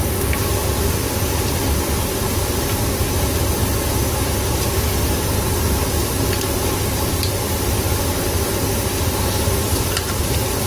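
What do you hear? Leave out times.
Oil sizzling steadily in a frying pan where vegetarian hamburger patties are frying, with a few light clicks.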